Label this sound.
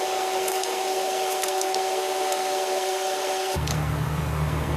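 hum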